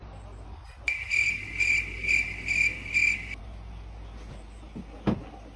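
A short burst of TV static with a beep, then about six evenly spaced high, cricket-like chirps over some two and a half seconds, and a single knock about five seconds in.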